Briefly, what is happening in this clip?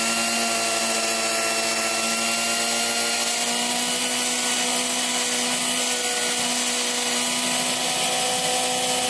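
A motor running steadily, a continuous droning hum whose pitch wavers slightly.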